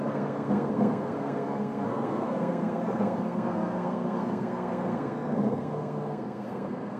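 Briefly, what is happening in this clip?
A car driving, heard from inside the cabin: steady engine and tyre noise, with a hum whose pitch shifts up and down in steps.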